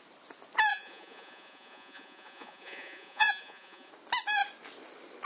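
Squeaky dog toy being squeezed by puppies: five short, high-pitched squeaks, one about half a second in, then three in quick succession and a last one near the end.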